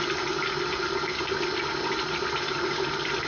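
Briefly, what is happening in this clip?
Duck karahi cooking covered in a karahi on a gas burner, an upturned pan serving as the lid: a steady rushing hiss with a fine crackling sizzle over it.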